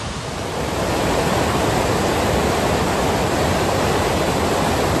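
Steady rush of a mountain creek, a noise without pitch that swells about half a second in and then holds.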